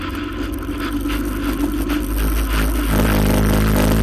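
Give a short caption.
ATV engine running at a steady speed, loud and close from a camera on the front rack, with vibration rattle.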